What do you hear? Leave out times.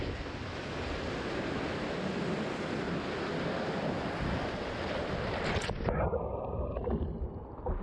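Seawater rushing and splashing over a surfboard right at the microphone, with wind buffeting it, as the surfer paddles and rides a broken wave.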